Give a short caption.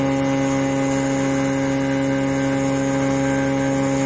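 Wood boring machine running steadily with a constant motor hum, its drill bit cutting into a hardwood beam.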